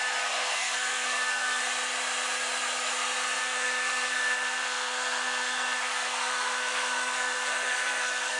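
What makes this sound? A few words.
hair dryer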